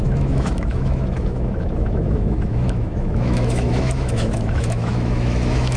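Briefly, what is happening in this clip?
Mitsubishi Pajero's 3.0-litre V6 engine pulling the 4x4 along a dirt track.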